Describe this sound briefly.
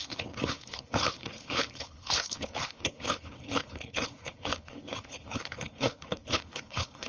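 Close-miked chewing and crunching of whole grilled gizzard shad, bones and all.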